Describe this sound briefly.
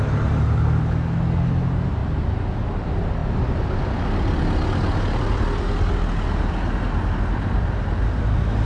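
Road traffic: several cars pass one after another, their engine hum swelling and fading over a steady low rumble of tyres on the road.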